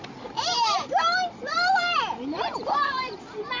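Children's excited voices: a run of short, high-pitched squeals and exclamations that rise and fall in pitch.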